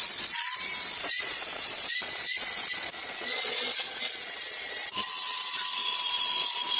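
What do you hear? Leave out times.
A handheld power tool running under load, with a high hiss and a thin whine, in several short clips joined one after another.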